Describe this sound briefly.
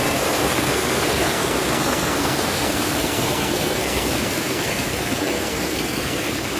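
Rushing water of a waterfall.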